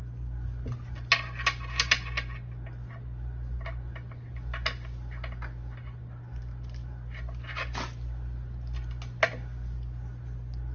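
Gloved hands handling a Peltier plate and a temperature sensor probe: a few light clicks and rustles, with a quick cluster of sharp clicks about one and a half seconds in and another single click near the end, over a steady low hum.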